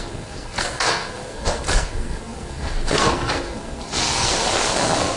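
Apartment front door being unlocked and opened from outside: a series of sharp clicks and knocks from the key, lock and latch, then a steady rustling noise about three and a half seconds in as the door swings open.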